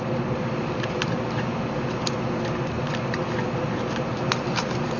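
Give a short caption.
Aluminium foil crinkling in the hands in scattered light crackles.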